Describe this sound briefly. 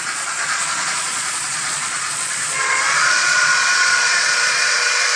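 Soundtraxx Tsunami TSU-2200 steam sound decoder in a Mantua 4-6-2 model locomotive: a loud steam hiss starts suddenly.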